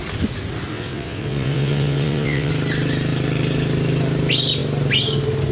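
Small birds chirping: one short high note repeated over and over, more than once a second, with a few louder calls near the end. Under them, a steady low hum begins about one and a half seconds in.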